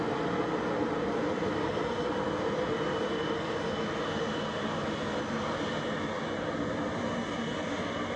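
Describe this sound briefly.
Airbus A330-300's Rolls-Royce Trent 700 turbofans running at low power as the airliner taxis, a steady jet rush with a high whine over it.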